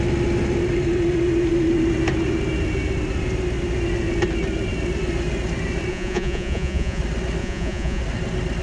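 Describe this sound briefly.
Stock exhaust of a 2017 Harley-Davidson Road King's Milwaukee-Eight 107 V-twin running on the road, its pitch rising and falling as the bike pulls away and changes speed.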